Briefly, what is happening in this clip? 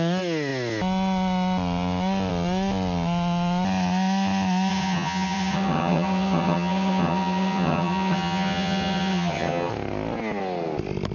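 Chainsaw running at full throttle, its revs dipping and rising a few times.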